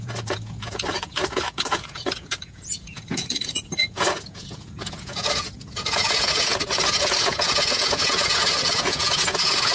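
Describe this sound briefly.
Hacksaw cutting through a steel wire set in concrete: rasping back-and-forth strokes in three spells, with pauses between them.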